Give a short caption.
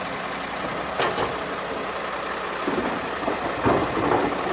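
Front-lift garbage truck's diesel engine running while its hydraulic forks lift and empty mini dumpsters, with repeated metallic bangs of the bins.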